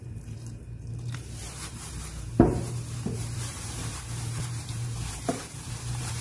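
Plastic-gloved hand mixing wheat flour and water in a glass bowl: rough rubbing and crinkling, with a sharp knock about two and a half seconds in and a lighter one about a second before the end, over a steady low hum.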